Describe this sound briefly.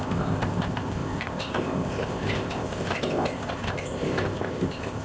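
Feedlot cattle feeding at a concrete bunk: scattered knocks and clicks of muzzles, ear tags and bodies against the feed trough and fence rails, over a steady outdoor rumble.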